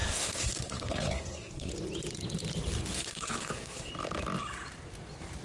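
Irregular rustling and crackling in dry leaves and cut brush, with a few short croak-like sounds.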